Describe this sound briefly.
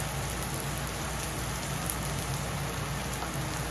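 Okonomiyaki sizzling steadily on a hot teppan griddle, with a steady low hum underneath.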